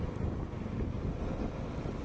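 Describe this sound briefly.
Road vehicle noise with wind buffeting the microphone, as from riding along a busy street.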